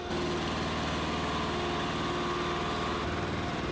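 Small engine of flight-line ground equipment running steadily, with a slight change in its sound about a third of a second in.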